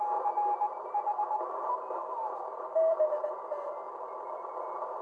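Shortwave receiver audio from a homebuilt 1Watter QRP transceiver being tuned across the 40-metre band, played through a speaker via an audio filter: a steady band hiss with Morse code signals beeping at several pitches. About two seconds in, one tone slides down in pitch as the dial moves across it.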